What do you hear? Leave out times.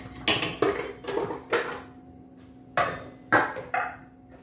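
A metal spoon clinks and knocks against a steel kadai, in a string of sharp strikes that come singly and in small clusters. A faint steady hum runs underneath.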